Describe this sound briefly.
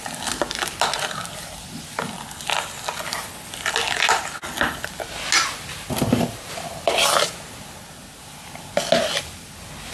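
A metal spoon scraping and clicking against a bowl as it stirs a thick cream-cheese and chocolate mixture.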